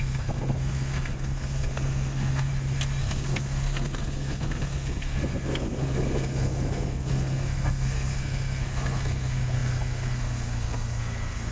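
Vehicle engine running with a steady low drone, heard from inside the cab while driving over a gravel dirt road, with tyre noise and occasional knocks and rattles.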